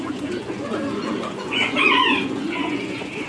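A penned flock of poultry, Muscovy ducks and geese, calling and chattering steadily, with one louder call lasting under a second about one and a half seconds in.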